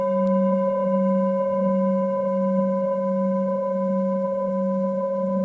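Metal singing bowl ringing on after a strike, a low hum with several higher overtones, slowly fading; the low tone wavers in a slow, even pulse.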